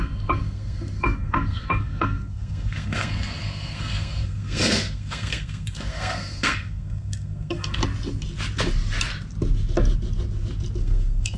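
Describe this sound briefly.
Wrench clinking and scraping on the bearing adjusters of a Ford 9-inch differential carrier as the ring-gear backlash is set. Irregular sharp metal clicks and short rubbing strokes throughout, over a low steady hum.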